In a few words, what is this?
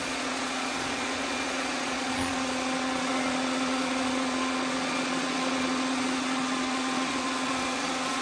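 robot vacuum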